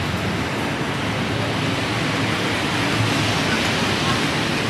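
Steady rushing noise of a busy city street, an even roar without distinct events.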